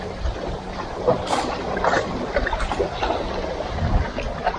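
Sea water washing and splashing among concrete tetrapods, with wind buffeting the microphone and a few scattered short clicks and knocks.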